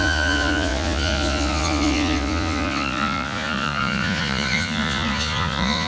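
A stunt vehicle skidding with its tyres squealing in shifting, wavering pitches while its engine runs hard.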